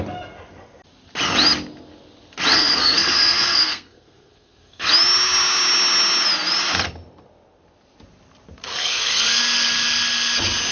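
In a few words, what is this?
cordless drill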